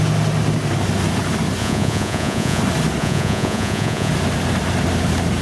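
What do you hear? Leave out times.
Electric-converted Glastron speedboat running up onto a plane under power.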